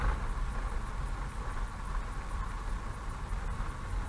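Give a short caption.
Car driving slowly on a rough dirt road, heard from inside the cabin: a steady low rumble of engine and tyres with a few faint knocks.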